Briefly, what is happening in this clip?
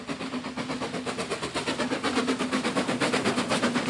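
BR Standard Class 4 4-6-0 steam locomotive 75069 passing close by at speed with a fast, even beat of exhaust and wheels and a steady low tone underneath. It grows louder as it nears.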